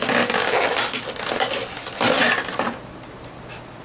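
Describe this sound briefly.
Unpacking noise from a polystyrene foam packaging tray and cardboard inserts being handled: foam rubbing and knocking, with quick clicks and rustles.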